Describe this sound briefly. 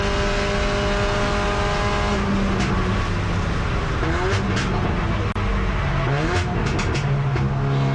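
Mercedes CLA45 AMG's turbocharged four-cylinder engine heard from inside the race car's cabin, accelerating under load.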